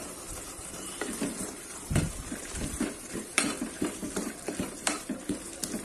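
Tomato and onion masala frying in an aluminium pressure cooker, stirred with a wooden spatula. A faint sizzle runs under it, and from about a second and a half in the spatula scrapes and knocks against the pan about twice a second.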